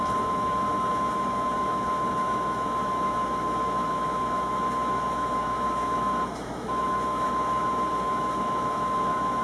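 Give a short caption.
Television with no input connected, sounding a steady single tone over static hiss while its screen shows snow.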